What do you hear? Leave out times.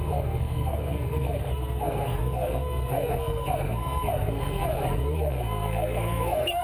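Fire engine siren yelping in a fast, repeating rise and fall.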